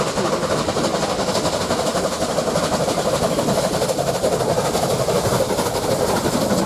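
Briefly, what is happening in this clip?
Steam train running on the line.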